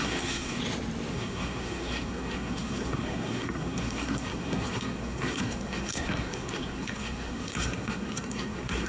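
A person chewing a mouthful of romaine lettuce salad, with faint soft crunching. Near the end there are two sharp clicks about a second apart.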